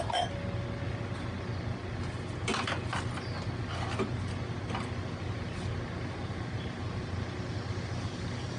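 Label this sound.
clatter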